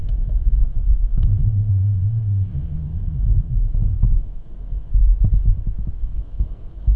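Handling noise on the camera's microphone as it is tilted down and repositioned: a low rumble with scattered knocks and clicks.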